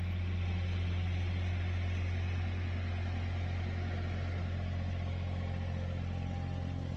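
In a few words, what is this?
mini skid steer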